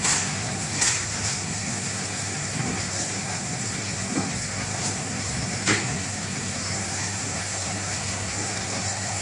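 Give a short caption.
A metal spoon stirring and scraping a curry sauce in a metal pan.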